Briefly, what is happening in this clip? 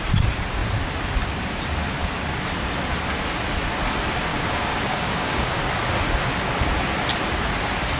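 Steady outdoor background hiss.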